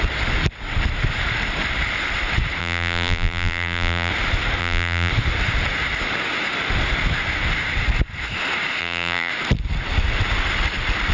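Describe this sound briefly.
Wind noise buffeting a skier's GoPro at downhill racing speed, a heavy steady rumble with the hiss of skis on snow above it. The rumble drops out briefly several times.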